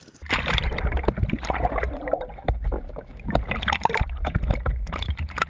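Water sloshing and gurgling over a half-submerged action camera's waterproof housing beside a kayak hull. It is a dense, muffled rumble full of small knocks and crackles that starts abruptly about half a second in, after a quiet moment with a thin steady high tone.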